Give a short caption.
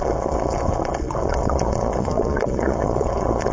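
Underwater coral-reef ambience: a constant crackle of sharp clicks over a low watery rumble, broken by a few dull thumps.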